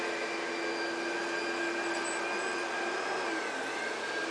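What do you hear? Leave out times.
Vacuum cleaner running steadily, a rush of air with a whine on top.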